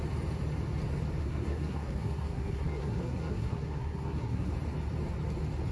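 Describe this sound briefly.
Caterpillar 3406E diesel of a Freightliner FLD120, heard from inside the cab while cruising: a steady low drone with road and tyre noise.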